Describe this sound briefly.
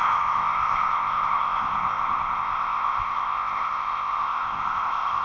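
Hydraulic pump of a 1:15 scale RC mini excavator running with a steady whine-like hiss while the boom and arm are worked.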